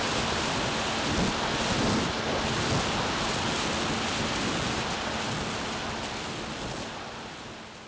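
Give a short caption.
Wind rushing over the onboard camera microphone of a SkyHunter model plane in flight, with a steady hum from its electric motor and propeller underneath.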